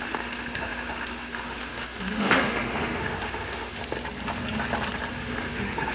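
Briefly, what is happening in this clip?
Fried rice crackling faintly in a hot pan, a fine pattering sizzle.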